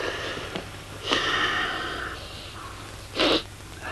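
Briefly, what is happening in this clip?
Graphite pencil scratching on manuscript paper in a few short strokes.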